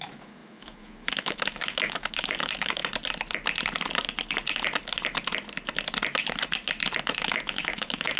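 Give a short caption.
Typing on a mechanical keyboard: an E7-V2 gasket-mount 75% board with lubed Tealios V2 linear switches on an aluminium plate and GMK doubleshot ABS keycaps.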